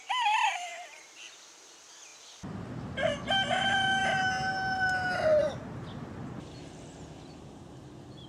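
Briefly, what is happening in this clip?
Roosters crowing one after another, different birds in turn.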